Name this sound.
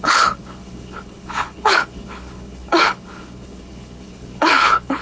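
gasping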